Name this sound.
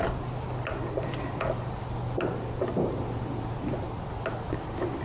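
screwdriver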